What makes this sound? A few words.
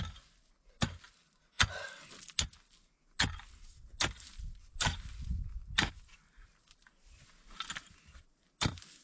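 pickaxe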